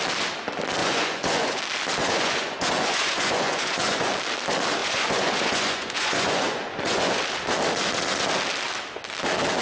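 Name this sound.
fireworks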